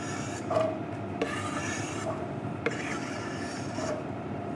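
Chef's knife blade scraping diced onion across a wooden chopping board into a frying pan, in about three scraping strokes with small knocks between them.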